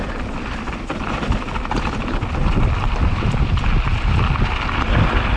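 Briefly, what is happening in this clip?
Mountain bike descending a dirt trail at speed: wind buffeting the action camera's microphone over the rush of tyres on loose ground, with many small clicks and knocks from gravel and the bike rattling.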